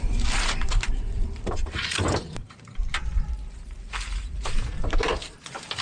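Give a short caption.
A string of knocks and clunks as batteries are set down inside a metal vehicle storage compartment, with a hinged diamond-plate aluminium compartment door swung shut.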